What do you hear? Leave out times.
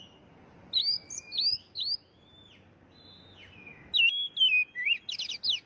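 Oriental magpie-robin singing in full voice.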